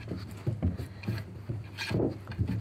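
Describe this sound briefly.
Labrador puppies scrambling and wrestling on bedding in a wooden box: scratching, rubbing and irregular knocks against the wooden walls.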